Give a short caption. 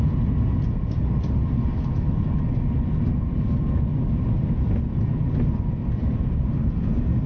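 Interior noise of an Italo high-speed train running at speed.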